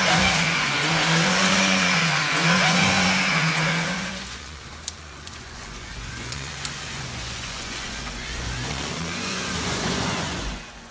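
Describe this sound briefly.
Off-road 4x4 engines revving hard while stuck in snowy mud, the pitch gliding up and down: a Jeep Wrangler Rubicon.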